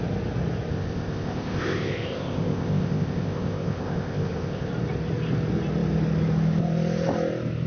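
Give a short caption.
Motorbike engine running under way in dense road traffic.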